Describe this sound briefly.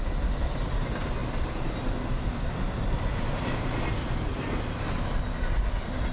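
Freight train passing.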